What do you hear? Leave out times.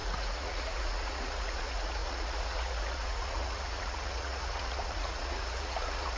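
Shallow, rocky creek running over riffles and pocket water: a steady, unbroken rush of water with a low rumble underneath.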